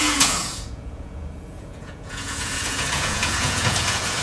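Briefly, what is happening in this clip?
Model railway sounds: a streamlined Märklin locomotive's small motor running as it moves onto the turntable.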